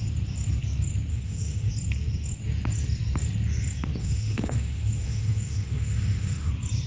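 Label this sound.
insects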